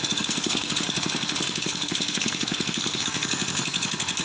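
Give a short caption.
Small engine-driven water pump running steadily, with the hiss of the high-pressure jet from its hose spraying into the mud pit.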